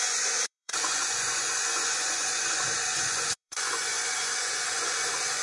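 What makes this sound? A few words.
water tap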